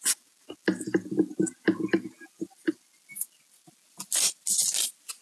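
Paper strips rustling and crinkling as they are handled and pressed down, with soft scattered taps. The brighter rustles come in the second half, when a sheet of paper is lifted.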